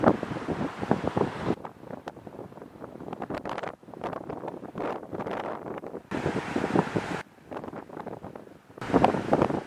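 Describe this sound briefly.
Fairly quiet wind gusting against the microphone, over the wash of surf breaking on a sandy beach. The sound changes abruptly several times.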